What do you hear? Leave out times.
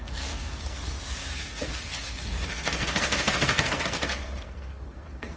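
Salt being poured into a plastic mixing bowl.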